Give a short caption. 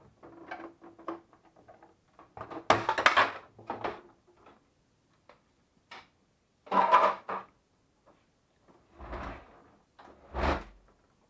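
Plastic casing of a Melitta Barista TS Smart coffee machine being unscrewed and pulled apart by hand: irregular clicks, scrapes and knocks of plastic panels and a screwdriver, with several louder knocks along the way.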